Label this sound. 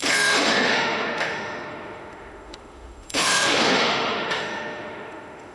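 revolver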